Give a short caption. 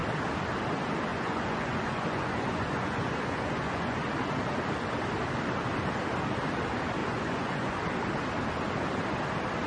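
A loud, steady, even rushing hiss that does not change in level.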